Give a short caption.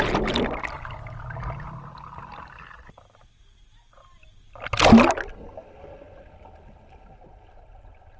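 Two people jumping feet-first into a swimming pool.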